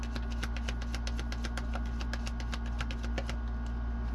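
Tarot cards being shuffled: a quick run of sharp card clicks that stops about three and a half seconds in, over a steady low hum.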